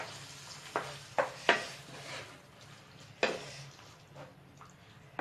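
A wooden spatula stirring sauce in a non-stick frying pan, with about six short knocks against the pan at uneven intervals.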